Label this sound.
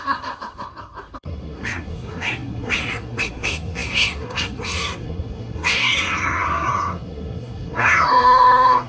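cat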